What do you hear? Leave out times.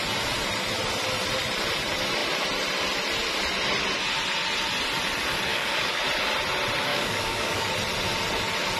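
A sawmill band saw cuts through a large hardwood log with a loud, steady hiss.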